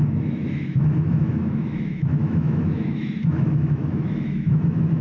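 A 24 Festive Drums ensemble of large Chinese barrel drums beaten together with sticks. The playing is loud, dense drumming that surges about once a second.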